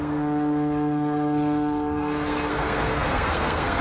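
A ship's horn sounding one long, steady blast that fades out after about three seconds, over a low background of port noise.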